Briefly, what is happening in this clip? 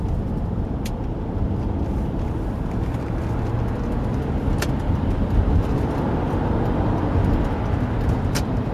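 Steady low road and engine noise inside a Honda CR-V's cabin while driving at road speed.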